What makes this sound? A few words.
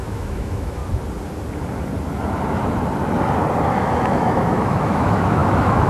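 turboprop aircraft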